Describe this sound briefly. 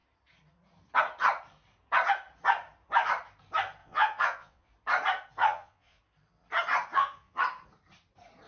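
Shih tzus barking at each other in a play fight: short, sharp barks in quick runs of two or three.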